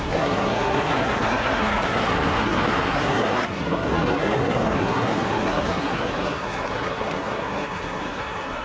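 Ocean waves washing against a rocky shoreline, a steady rush of surf with some wind on the microphone, slowly fading toward the end.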